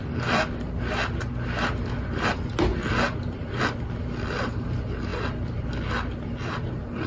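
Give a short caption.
A person chewing and crunching chunks of baked Argo cornstarch close to the microphone.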